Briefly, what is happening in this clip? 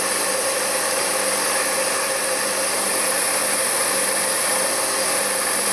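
A couple of faint clicks.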